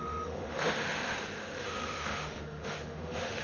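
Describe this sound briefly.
Diesel engine of an ASV RT-120 compact track loader running hard, driving a Loftness forestry mulcher whose spinning rotor grinds through brush and small trees in several stretches of harsh shredding noise.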